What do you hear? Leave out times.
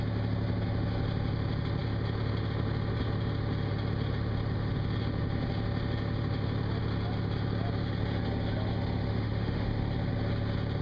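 Sailboat's engine running steadily under way, a constant low hum, with water rushing along the hull.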